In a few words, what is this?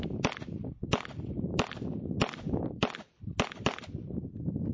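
pistol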